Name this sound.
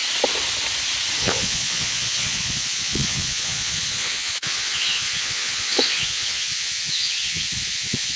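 wind in leaves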